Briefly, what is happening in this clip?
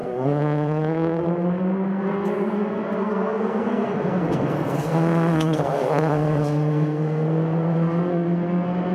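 Ford Focus RS WRC rally car's turbocharged four-cylinder engine revving hard, its pitch climbing and dropping again and again through gear changes and lifts, with tyre squeal as the car slides.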